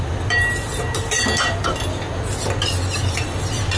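Metal spoon and small stainless-steel bowl clinking as the bowl of melted butter is picked up and handled. There are two clear clinks, each with a short ring, about half a second and one and a half seconds in, then lighter taps.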